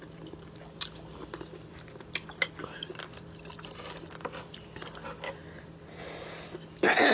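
A person chewing cooked green-lipped mussels, with small wet mouth clicks scattered throughout. Near the end comes a short, loud, breathy vocal outburst that falls in pitch.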